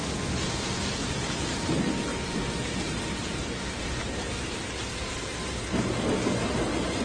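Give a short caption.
Severe storm noise: a heavy, steady low rumble of wind and rain.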